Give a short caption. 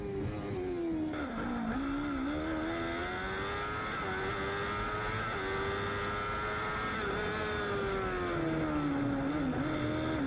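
Formula Student race car's engine revving, its pitch rising and falling over and over as the car is driven hard around a cone course.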